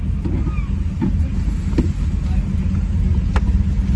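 Steady low rumble heard inside a car's cabin while it sits idling, with a few light clicks.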